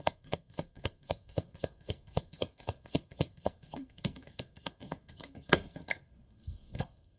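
A deck of oracle cards being hand-shuffled, with a fast, even patter of card slaps, several a second. The patter stops about six seconds in, and one or two single card snaps follow as cards are drawn.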